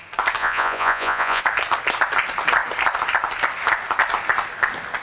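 Audience applauding: many people clapping together, starting about half a second in and dying away near the end.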